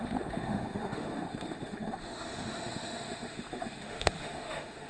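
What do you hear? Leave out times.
Scuba diver's regulator breathing heard underwater.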